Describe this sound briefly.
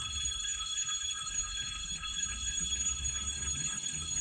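Electric warning bell of a railway pedestrian crossing ringing continuously while the pedestrian light shows red, the signal that the crossing is closed.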